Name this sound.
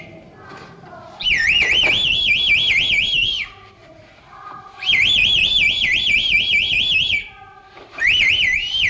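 whistle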